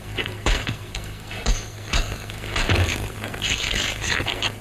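A few sharp clicks and light clinks of swords being handled, spaced roughly half a second to a second apart, then a short rustle. A steady low hum runs underneath.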